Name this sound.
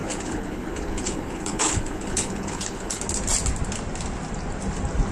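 spoon in pan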